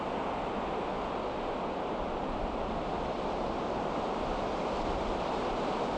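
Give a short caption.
Pacific surf breaking on a sandy beach: a steady, unbroken wash of waves with no single crash standing out, and wind rumbling on the microphone.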